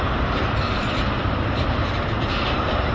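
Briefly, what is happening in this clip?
Norfolk Southern freight train rolling by: a steady rumble of wheels on rail that eases off slightly as it heads away.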